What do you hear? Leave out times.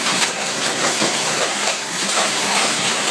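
Hail and heavy rain pelting wet pavement: a steady hiss of rain, dotted with many sharp ticks of hailstones striking.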